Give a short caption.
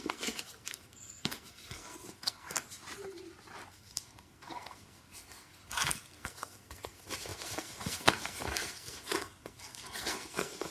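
Hands handling a phone case and a cardboard box.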